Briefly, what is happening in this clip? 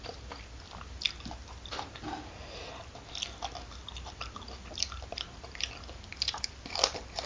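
A person chewing crunchy food close to the microphone: many irregular, sharp crunches and bites.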